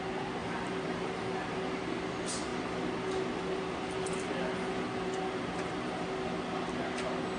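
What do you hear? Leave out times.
Industrial robot arm's servo motors humming steadily as the arm moves slowly through its program step by step, with a few light clicks.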